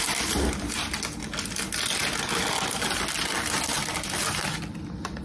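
Plastic bag of shredded cheese crinkling and rustling as it is handled and opened, a dense crackle that eases off near the end, with a soft knock about half a second in.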